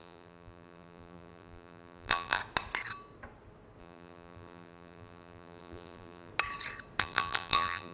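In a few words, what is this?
spoon and bowl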